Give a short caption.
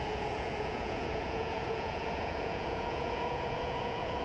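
E7-series Hokuriku Shinkansen train pulling out of the station: its traction motors whine in several slowly rising tones over a rumble as it gathers speed, growing louder.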